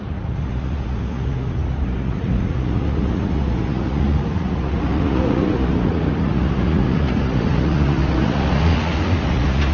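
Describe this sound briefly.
City road traffic passing close by.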